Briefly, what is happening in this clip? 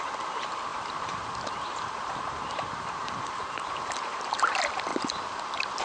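A hooked bream splashing at the surface as it is drawn in and brought to hand.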